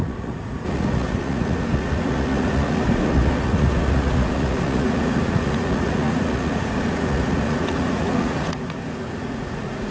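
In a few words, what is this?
electric train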